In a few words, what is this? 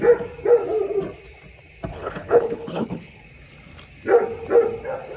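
dog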